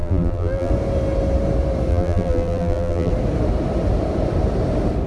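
Jeep driving at road speed, heard from inside the cabin: a steady low rumble of engine, tyres and wind. About a second in, a single steady tone comes over it, holds for nearly three seconds, steps slightly lower in pitch and fades.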